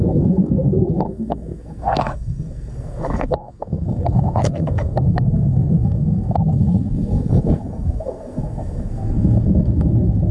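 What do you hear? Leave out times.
Muffled underwater rumble and bubbling from a scuba diver's regulator, heard through a camera's waterproof housing.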